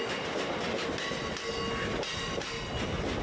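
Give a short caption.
A freight train of open box aggregate wagons rolling steadily past, with wheels clicking and clattering over the rail joints. Steady high squealing tones from the wheels ring over the rumble.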